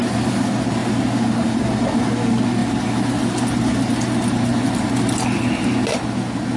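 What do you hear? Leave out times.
Pot of tomato-and-chicken broth simmering, bubbling steadily over a low constant hum.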